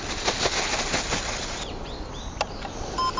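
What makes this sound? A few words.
leaf litter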